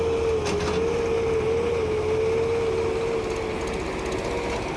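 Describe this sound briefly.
Diesel engines of a farm tractor and a JCB backhoe loader running at close range while the backhoe loads soil into the tractor's trolley. A steady drone that dips slightly in pitch now and then.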